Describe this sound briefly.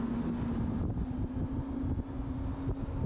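Electric go-kart running on the track: a steady motor whine that rises and falls slightly with speed over a constant rumble, with short high squeals now and then.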